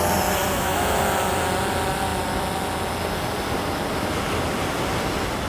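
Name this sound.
drone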